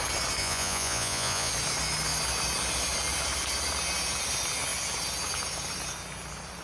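A steady hiss with a low rumble underneath, fading out over the last second or two.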